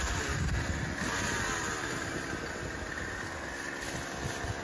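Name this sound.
chainsaw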